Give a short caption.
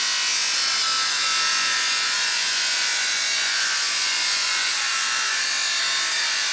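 A 7¼-inch circular saw fitted with an abrasive cutoff wheel.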